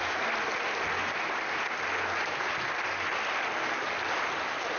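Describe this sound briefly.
Audience applauding: loud, steady clapping from many people.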